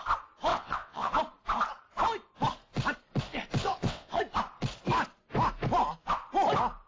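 Kung fu film fight sound: a rapid string of punch and block hit effects, about three a second, mixed with the fighters' short shouts.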